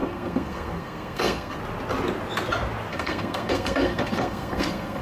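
Irregular plastic clicks and knocks as the vacuum cleaner's housing is lifted off and its catches give way by hand; the sharpest snaps come about one and about three and a half seconds in.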